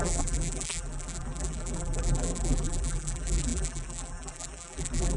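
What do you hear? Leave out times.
Strong wind buffeting an action camera's microphone while riding a mountain bike along a dirt track: a low, gusting rumble that rises and falls.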